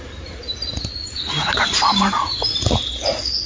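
A bird sings thin, high whistled notes in the forest. From about halfway in, a low hushed human voice comes in with a couple of soft clicks.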